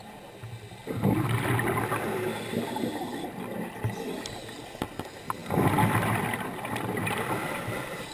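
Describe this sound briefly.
Scuba regulator exhaust bubbles heard underwater.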